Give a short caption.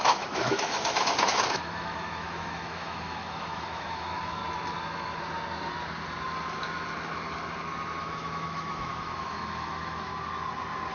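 Bachmann Big Hauler G-scale electric train running on its track: a steady motor whine that wavers slightly in pitch, over a low hum.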